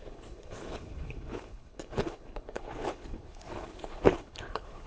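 Shaved ice being bitten and chewed: a run of irregular crunches and crackles, with one sharp, louder click about four seconds in.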